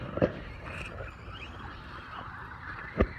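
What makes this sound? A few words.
RC car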